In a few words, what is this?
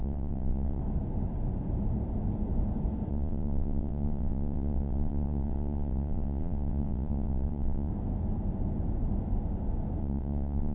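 vehicle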